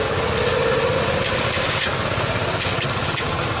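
A steady low rumble like an idling engine, with a faint held hum in the first two seconds and about six sharp clicks in the middle.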